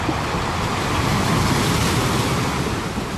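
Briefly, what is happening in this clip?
Ocean waves washing onto a shore: a steady rush of surf.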